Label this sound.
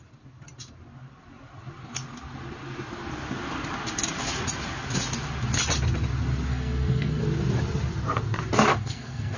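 insole sheet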